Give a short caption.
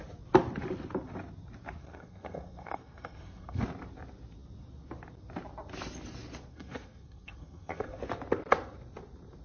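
Handling of a cardboard box and a plastic telescoping stool as the box is opened and the stool is lifted out and extended. Irregular rustles, scrapes and sharp clicks come in several bursts.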